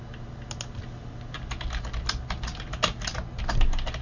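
Computer keyboard being typed on: a run of quick, irregular keystrokes that starts about a second in.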